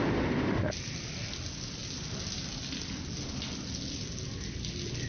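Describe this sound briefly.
Ocean waves breaking.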